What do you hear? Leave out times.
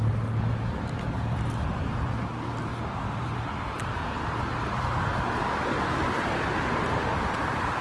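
Street traffic: a vehicle engine humming low and steady.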